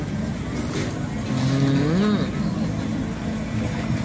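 A man's closed-mouth "mmm" of enjoyment as he chews a mouthful of food: one hum about halfway through that rises and then falls in pitch, over steady background noise.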